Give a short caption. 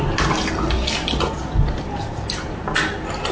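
Two people eating with their fingers from steel plates: rice and curry being mixed and picked up.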